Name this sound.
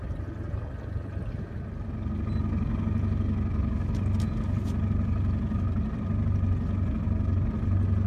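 boat engine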